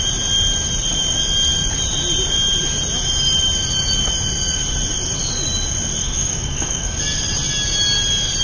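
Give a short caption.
Steady high-pitched drone of an insect chorus.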